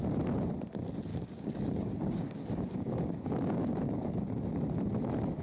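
Hurricane-force wind buffeting the camera microphone: a loud, continuous rumbling rush that swells and dips with the gusts.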